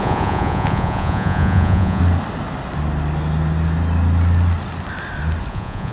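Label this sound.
truck engine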